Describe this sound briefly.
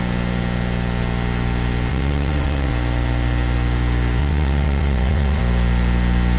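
Steady electrical mains hum, a low even drone with a stack of fixed tones above it and no other sound.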